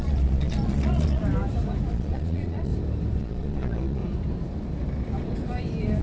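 Steady low rumble of a car's road and engine noise heard from inside while driving, with faint voices talking over it.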